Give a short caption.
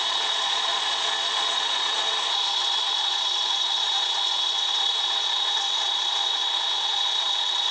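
Metalworking machine tool running steadily under power with a high whine.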